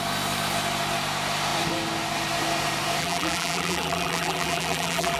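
Sawmill band saw running steadily as an acacia plank is fed through it, a constant mechanical drone with a few fixed tones under a hiss of cutting.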